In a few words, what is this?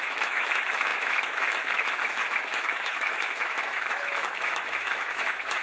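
applause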